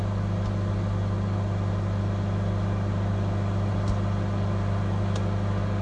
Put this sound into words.
microwave oven hum